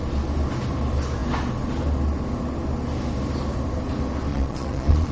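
Chalk tapping and scratching faintly on a blackboard over a steady low hum.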